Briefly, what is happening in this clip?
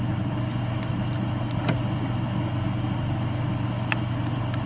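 Steady low machine hum that does not change, with a few faint ticks scattered through it.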